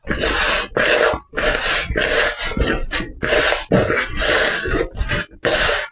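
Hand mixing soft scone dough in a plastic mixing bowl: a run of short rustling, squelching strokes, about one to two a second.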